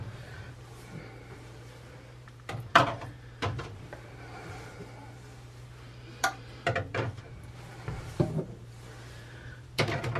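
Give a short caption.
Filled glass canning jars being set one at a time into a Presto 23-quart aluminum pressure canner, knocking and clinking against the pot and its rack in scattered single knocks.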